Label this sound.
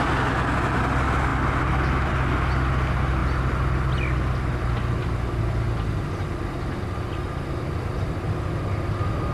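jet airliner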